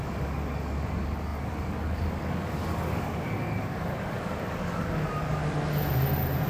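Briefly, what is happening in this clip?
A car driving, heard from inside the cabin: a steady low engine hum under tyre and road noise.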